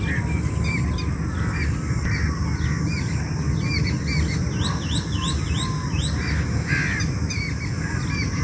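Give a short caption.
Many birds chirping and calling over a steady low rumble.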